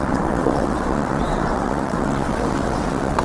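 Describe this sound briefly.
A motor vehicle's engine running at a steady pitch.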